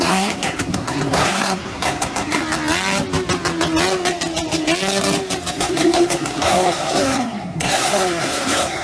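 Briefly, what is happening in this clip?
Motorcycle engine revved hard over and over while standing still.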